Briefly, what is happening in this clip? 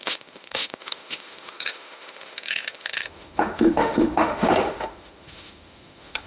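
Hand work on a bare aluminium V6 cylinder head: a quick run of light metal clicks.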